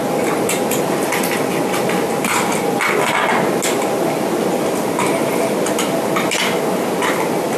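Irregular small clicks and clinks of metal and plastic parts being handled as wiring is tucked into a ceiling fan's switch housing and light kit. A quick cluster of clicks comes about three seconds in, over a steady background hum.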